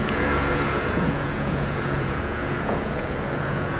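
Steady outdoor urban background noise: an even low hum with a constant drone.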